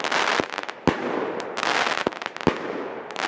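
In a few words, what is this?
firework battery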